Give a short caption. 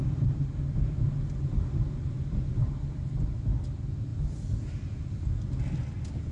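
Low, steady rumble of road and engine noise inside a slowly moving car's cabin.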